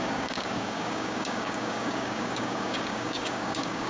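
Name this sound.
hardware handling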